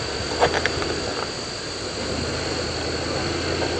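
A steady high insect drone, typical of crickets in summer grass, over the low, steady rumble of a pickup truck crawling at low speed, with a couple of short knocks about half a second and one and a half seconds in.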